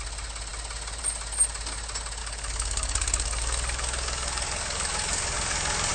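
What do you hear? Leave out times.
David Brown 780 tractor's diesel engine running while it works a front-loader bale squeeze.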